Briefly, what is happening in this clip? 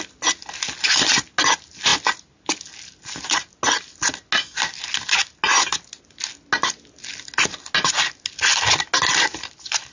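A utensil scraping and clinking against a stainless steel pan while cooked instant noodles are tossed and stirred to mix in the seasoning, in quick, irregular strokes.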